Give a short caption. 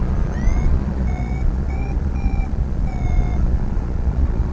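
Wind rushing over the microphone in flight, the loudest sound throughout.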